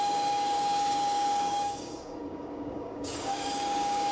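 Sandblasting gun in a blast cabinet hissing steadily with a high whistle as it blasts motorcycle clutch parts. About two seconds in the air is cut off for roughly a second and a half, leaving only a lower hum, then the blast starts again.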